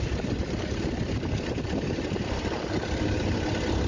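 A vehicle's engine running steadily while driving, a continuous low rumble mixed with road noise.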